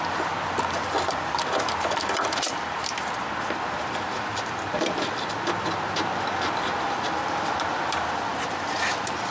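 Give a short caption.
Hand tools and steel brake-line fittings clinking and clicking as they are handled under a car, a string of irregular sharp metallic clicks over a steady background noise.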